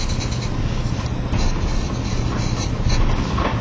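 A marker writing on a large white sheet, in a few groups of short, faint strokes, over a steady low hum.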